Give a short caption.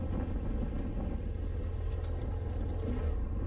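Motorcycle engine running steadily under way, with wind and road noise.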